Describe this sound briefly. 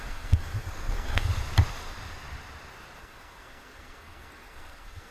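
Rushing whitewater around a kayak running a steep rapid, with water splashing and buffeting the microphone.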